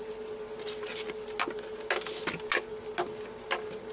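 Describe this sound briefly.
Thick slime being pressed, poked and squished by hand in a pot, giving irregular sharp pops and clicks.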